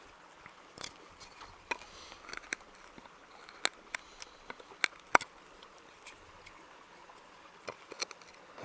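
Knife blade carving a notch into a wooden bow-drill hearth board: irregular short, sharp clicks and scrapes of steel cutting wood, with a few louder snaps near the middle.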